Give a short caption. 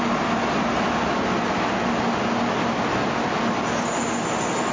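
16-car N700A Shinkansen passing through the station at speed: a steady, loud rushing roar of the train.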